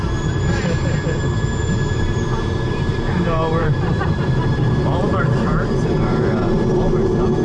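Twin Pratt & Whitney turboprop engines of a Cessna Conquest I running steadily, heard from inside the cabin: a constant low drone with a thin high turbine whine over it.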